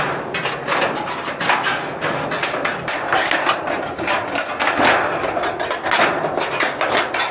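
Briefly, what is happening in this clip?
Irregular knocks, taps and rattles of work on corrugated metal roofing sheets.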